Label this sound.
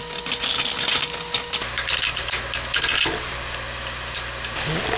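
fan motor parts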